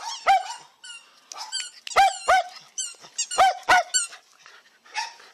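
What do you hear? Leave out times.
Miniature schnauzers playing with a red rubber squeaky ball: about nine short, high, sharp squeaks, several in quick pairs, with faint high chirps in between.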